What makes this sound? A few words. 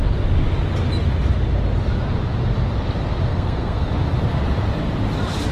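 traffic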